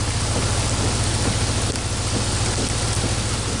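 Steady rain falling, with a few sharp drop ticks over it and a steady low hum underneath.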